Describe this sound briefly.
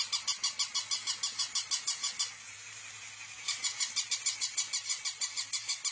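Electric plush toy dog barking through its small speaker.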